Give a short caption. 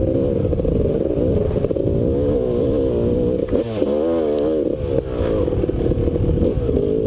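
Dirt bike engine running under load while riding a sandy trail, its revs rising and falling over and over as the throttle is worked, over a steady low rumble.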